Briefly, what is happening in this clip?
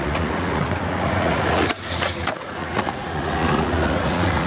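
Skateboard wheels rolling steadily on concrete.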